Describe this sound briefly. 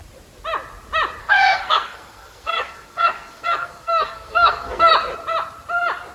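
Birds calling.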